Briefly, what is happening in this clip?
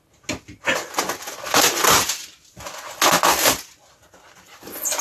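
A cardboard box and its packing being handled, rustling and scraping in several short bursts as the contents are worked out of it.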